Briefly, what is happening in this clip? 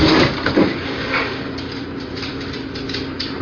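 A house cat meowing in three loud bouts while it jumps against a glass storm door at a mail carrier outside, with knocks on the door.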